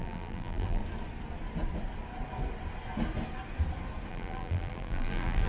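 Hiroshima Electric Railway 700-series tram running along street track, heard from inside the car: a steady low rumble of wheels and running gear with a few knocks from the rails.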